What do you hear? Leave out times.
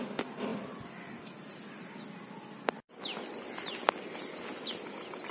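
Outdoor waterside ambience: insects keep up a steady high-pitched drone, with a few short falling bird chirps and scattered small clicks.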